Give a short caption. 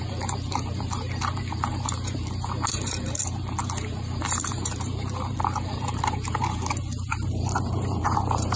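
American Cocker Spaniel eating dry kibble from a bowl: irregular crunching chews and clicks, with a few louder clicks now and then.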